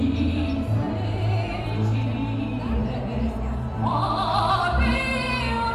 Behind the main stge of the Cluj City festivial Cilele 2014.
The sound of a traditional folklore band playing.
international city scapes - field recordings and social ambiences
Cluj-Napoca, Romania